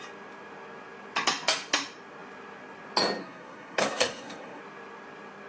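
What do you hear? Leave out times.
Toshiba microwave oven running with a steady hum, over many sharp, irregular clinks and knocks.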